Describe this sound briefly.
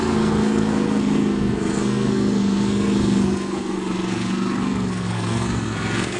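Pickup truck's engine revving hard under load as it ploughs through mud and water.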